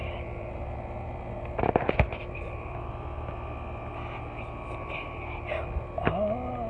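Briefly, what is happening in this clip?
Handling noise from a hand-held recording device: scattered knocks and bumps.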